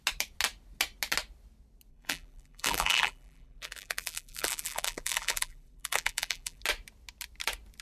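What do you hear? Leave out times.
Velcro hook-and-loop fastening crackling and tearing as a knife blade pries plastic toy fruit pieces off a Velcro catch disc: scattered crisp crackles, with three longer rips spread through as pieces come away.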